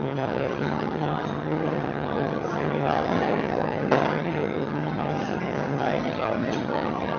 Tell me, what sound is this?
Soundscapes > Urban
Prague Restaurant - Pivovar U Medvídků
Prague, Pivovar, people, ambience, crowd, plates, czech, Medvidku, Restaurant